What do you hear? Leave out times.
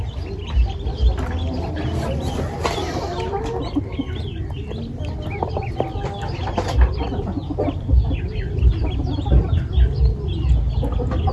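A flock of Pekin ducklings peeping constantly, many short high calls overlapping.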